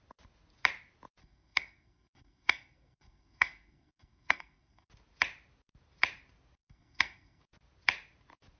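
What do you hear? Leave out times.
Diamond painting drill pen pressing round resin drills onto the adhesive canvas, a sharp click with each drill placed.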